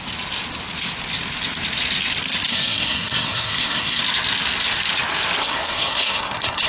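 Wire shopping cart rolling fast over asphalt, its casters and basket rattling and growing louder as it comes closer. Near the end there is one loud metal bang as the cart lands from a bunny hop.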